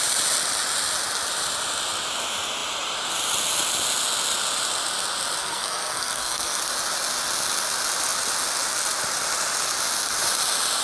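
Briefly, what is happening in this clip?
Small handheld blowtorch flame hissing steadily against a wedge of blue cheese, with the cheese sizzling as it melts at the base.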